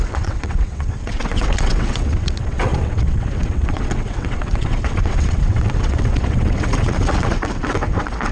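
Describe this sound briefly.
Mountain bike descending a dirt and rock singletrack.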